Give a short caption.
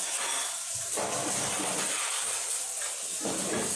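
Metal bowls and dishes clattering and scraping as they are handled, in a run of irregular knocks.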